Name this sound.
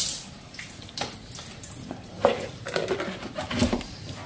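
water tap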